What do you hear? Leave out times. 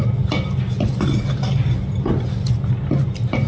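A spoon clinking and tapping against a dish of dirty rice while it is stirred and tasted, in sharp irregular taps.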